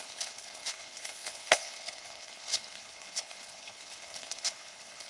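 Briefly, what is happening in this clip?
Forest ambience: a steady hiss with scattered sharp ticks and crackles.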